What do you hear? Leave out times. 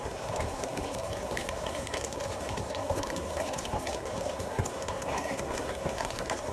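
Homemade slime being squeezed, kneaded and stretched in the hands, giving scattered small sticky clicks and pops over a steady background hum.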